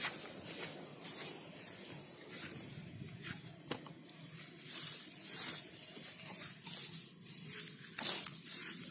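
Footsteps through dry grass and ripe rice stalks, the stalks rustling and brushing as someone pushes through them, in irregular crackles and swishes.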